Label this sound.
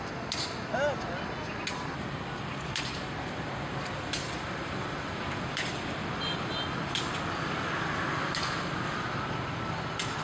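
shuttlecock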